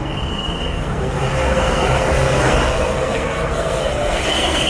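Electric metro train at a station platform: a short high beep repeats about once a second, then the rumble of the train swells about a second in and eases off. A steady high whine starts near the end.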